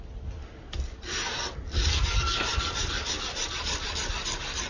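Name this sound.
hand sanding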